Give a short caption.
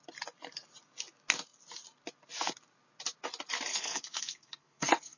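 Plastic shrink wrap and packaging crackling and crinkling in quick clusters as a sealed Upper Deck Ultimate Collection hockey card box is unwrapped and its pack handled.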